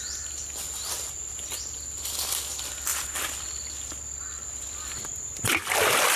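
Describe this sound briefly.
A steady high tone with scattered soft rustles and knocks.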